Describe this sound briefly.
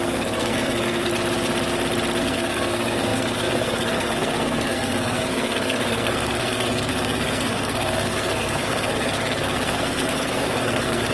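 A 1957 Necchi Supernova Automatica electric sewing machine running steadily, stitching a cam-driven decorative pattern.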